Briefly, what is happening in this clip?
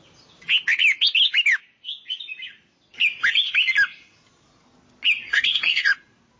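Red-whiskered bulbul singing.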